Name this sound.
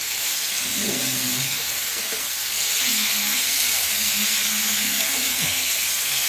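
frying fish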